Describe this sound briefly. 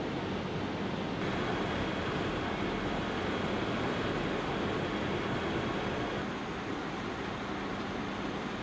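Steady engine, rotor and wind noise inside a military helicopter cabin with the door open.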